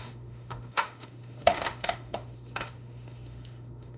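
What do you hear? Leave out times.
Oily hands rubbing a raw turkey in a disposable aluminum foil roasting pan.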